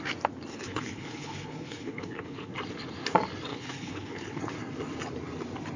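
A person biting into and chewing a chicken, lettuce and tomato spinach wrap: faint mouth sounds with a few sharp crunchy clicks, the loudest a little past halfway, in a car's cabin.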